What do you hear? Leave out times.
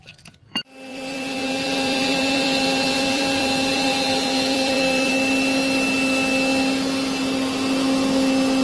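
Melting furnace's air blower running with a steady motor hum.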